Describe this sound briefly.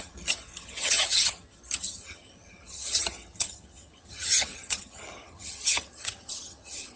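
Pokémon trading cards being flipped through in the hand, one card sliding off the stack after another.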